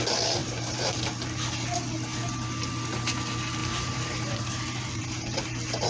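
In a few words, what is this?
leaves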